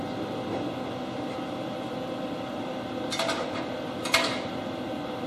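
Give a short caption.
Steady hum of running radio-repeater equipment and its cooling fans.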